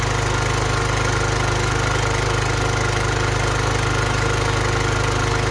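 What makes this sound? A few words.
mower engine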